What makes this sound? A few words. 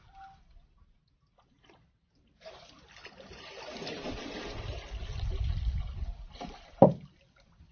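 fish splash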